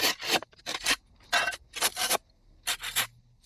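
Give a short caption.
Flat shovel blade scraping along a concrete curb edge, cutting away overgrown grass and soil.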